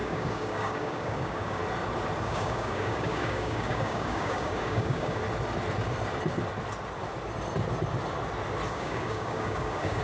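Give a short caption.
Passenger train coach running at speed: a steady rumble and rush of steel wheels on rail, heard at an open barred window, with sharp clacks over rail joints now and then.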